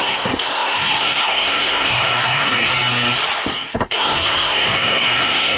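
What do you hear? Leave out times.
Handheld angle grinder cutting a steel flat-bar bracket, its pitch dipping and recovering as the disc bites.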